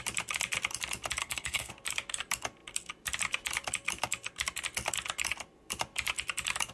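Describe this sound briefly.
Fast typing on a Tecware Phantom 87 tenkeyless mechanical keyboard with hot-swappable Outemu switches.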